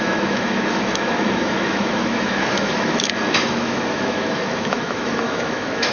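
Steady indoor machine hum and hiss, with a few light clicks about halfway through and again near the end.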